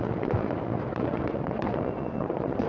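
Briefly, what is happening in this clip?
Fireworks display.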